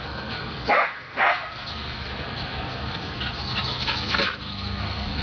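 Border collie barking twice in quick succession about a second in, then a steady low rumble with a few fainter, shorter barks a little later.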